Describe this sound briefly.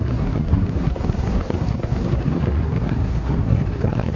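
Electric radio-controlled helicopter in flight, heard through its onboard camera's microphone: steady rotor noise and wind buffeting the mic.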